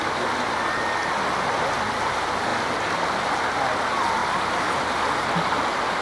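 Fast-flowing river current rushing steadily, an even wash of water noise.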